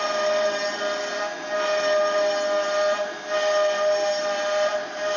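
CNC router spindle whining steadily at a high pitch as its bit mills a groove in a wooden panel, the cutting noise swelling and easing as the gantry feeds along.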